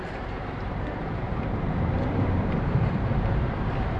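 Engine and road noise inside a Peugeot car's cabin while it drives in city traffic, growing louder over the few seconds with a faint rise in engine pitch about halfway through.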